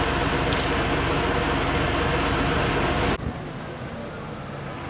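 Steady outdoor rumble and hiss on a camcorder microphone, of a kind typical of passing traffic or wind. It drops abruptly about three seconds in to a quieter, even outdoor hiss.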